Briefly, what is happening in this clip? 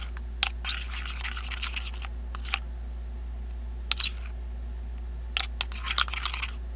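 A spoon stirring wet plaster of Paris in a small glass bowl: irregular clicks of the spoon against the glass.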